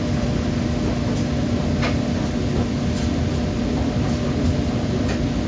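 Heavy rain heard from indoors through a closed window: a steady rushing noise over a steady low hum, with a few faint ticks of drops.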